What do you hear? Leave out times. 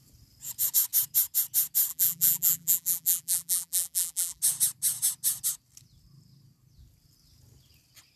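Coucal nestling's begging calls.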